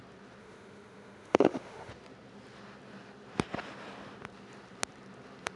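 Kitten fur and body rubbing and bumping against the phone's microphone, making a few sharp knocks and crackles over a steady hiss. The loudest cluster comes about a second in, with single knocks later.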